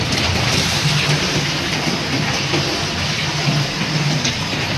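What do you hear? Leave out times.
Water running from a hose and splashing as copper lightning-arrester parts are dipped and rinsed in workshop tanks, over a steady low rumble.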